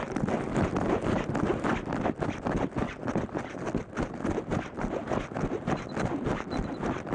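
Running footsteps on pavement with the hand-held camera jolting and rubbing at each stride, an uneven rhythmic thumping. Faint short high-pitched beeps start about five and a half seconds in.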